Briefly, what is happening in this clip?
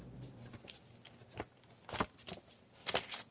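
Packaged craft stencils being handled on a table: scattered rustles, crinkles and light taps of plastic and paper.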